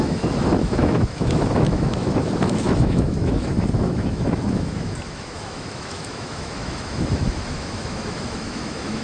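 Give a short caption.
Wind buffeting the camcorder microphone, a gusty low rumble that rises and falls.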